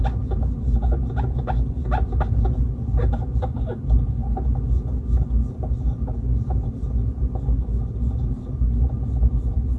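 Cotton swab dampened with alcohol rubbing and scraping around the grooves of a turntable motor pulley: soft, quick scratching strokes, repeated many times.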